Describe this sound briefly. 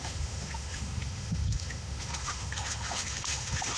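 Pond water splashing and trickling as long-tailed macaques swim and thrash at the water's edge.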